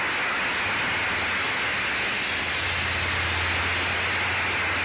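Steady broad hiss with no distinct events. A low hum underneath grows louder about two and a half seconds in.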